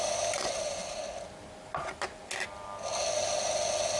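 DSP-250 electric drainage pump running dry with its impeller spinning, a steady whine. It cuts out about one and a half seconds in, a few sharp clicks follow, and it starts again about three seconds in, switched by its float.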